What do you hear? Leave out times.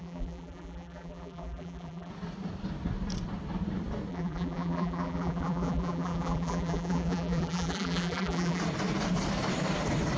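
LNER B1 4-6-0 steam locomotive working uphill.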